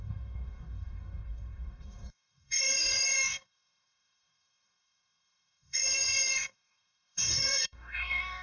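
Domestic cat meowing: five drawn-out meows, the first three very loud and the last two softer.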